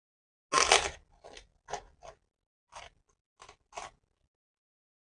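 Crisp white Indonesian cracker (kerupuk) being bitten and chewed: a loud crunch about half a second in, then six shorter crunches of chewing, after a brief crunch at the very start.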